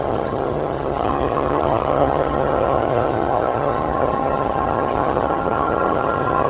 chants from very distant prayers early in the morning, recorded with Sony PCM-D100 with built-in microphones
Morocco, 25 November, 05:28